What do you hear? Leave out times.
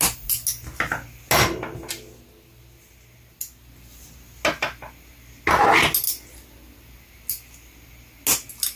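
Small plastic and metal RC suspension parts (ball links, rod ends and link rods) clicking and clattering as they are handled and set down on a workbench, in scattered irregular bursts.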